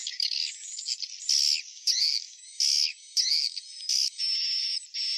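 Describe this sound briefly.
Swiftlet call sound, the recorded swiftlet twittering that is played to lure swiftlets into a nesting house.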